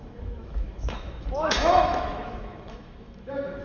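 Longsword bout: feet thudding on a wooden sports-hall floor as the fencers close, then a sharp strike about halfway through, overlapped by a loud shout. A shorter shout follows near the end.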